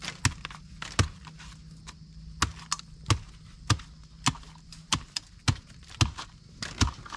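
A blade chopping at bamboo: about a dozen sharp strikes at an uneven pace, one to two a second, as a bamboo shoot is cut out of the clump.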